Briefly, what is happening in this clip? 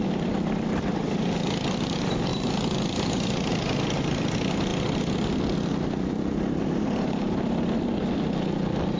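Go-kart engine running at racing speed, heard from a camera mounted on a kart.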